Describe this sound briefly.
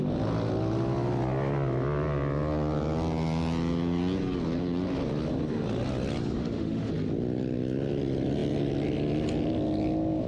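Onboard sound of a small single-cylinder four-stroke pit bike engine being ridden hard on a dirt track. Its pitch keeps climbing and dropping as the throttle is opened and closed, with a few longer climbs.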